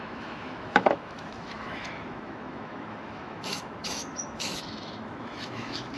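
Aerosol can of anti-rust paint sprayed in four short puffs in quick succession, about three and a half to four and a half seconds in, onto bare metal around a freshly drilled hole. A single short knock comes about a second in.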